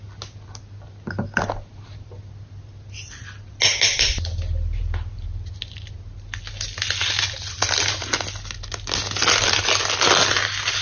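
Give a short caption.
Glitter and sprinkles poured and shaken from a plastic bottle onto slime in a glass dish: gritty, crinkly rustling in two long runs of bursts with quieter gaps between them.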